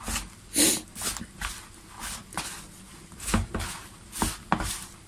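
Hands squeezing and mixing a shaggy, not-yet-formed flour dough in a plastic tub, early in the kneading. It makes soft, irregular squishing and scraping strokes, a few a second, the loudest about half a second in.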